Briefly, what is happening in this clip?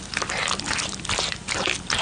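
Wooden spatula stirring and folding a wet butter-and-egg mixture in a glass bowl, working the egg into the creamed butter.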